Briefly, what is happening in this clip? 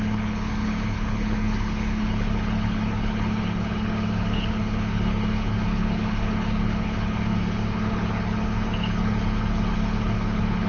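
Tractor engine running steadily while pulling a round baler in the hay field.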